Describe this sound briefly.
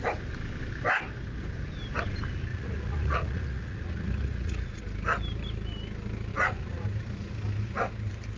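Cheetahs giving short, sharp snarls and spits at a black-backed jackal near their kill.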